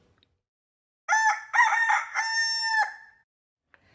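A rooster crowing once, starting about a second in: a few short broken notes, then one long held note.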